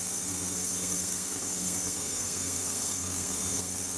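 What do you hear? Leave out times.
A 42 kHz ultrasonic cleaner running: a steady buzzing hum with a high hiss from the agitated water in its tank.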